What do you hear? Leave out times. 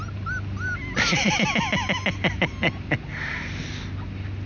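Chickens squawking in alarm while puppies chase them: faint short chirps.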